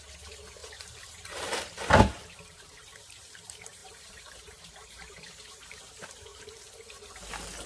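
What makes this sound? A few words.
tool strikes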